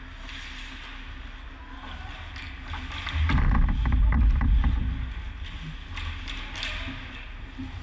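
Ice hockey skates scraping and carving the ice close to the goal, loudest about three and a half seconds in, with a quick series of sharp clacks of sticks and puck just after; a steady arena hum underneath.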